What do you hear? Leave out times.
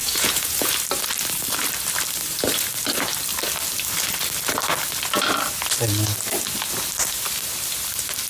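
Diced pork fat sizzling and crackling in hot oil in a steel wok as it renders down.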